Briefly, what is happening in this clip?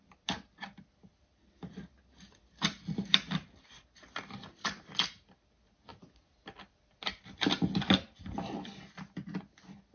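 Handling noise of a Stanley hot glue gun's plastic housing and hand tools on a workbench: scattered clicks, knocks and rattles with brief bouts of rubbing.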